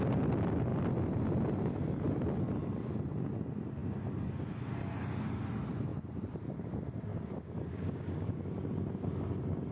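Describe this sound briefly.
Wind buffeting the microphone of a moving motorcycle, mixed with its engine and road noise, while riding at speed.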